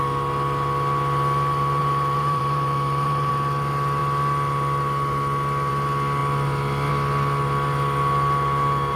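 1956 Wizard Super 5 two-cylinder, water-cooled outboard motor running steadily at full throttle, pushing a small aluminum boat at its top speed of about 7-8 mph.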